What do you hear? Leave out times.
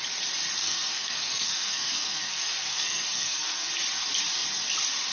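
Bathroom sink tap running steadily while water is splashed onto the face to rinse it, with a few faint splashes.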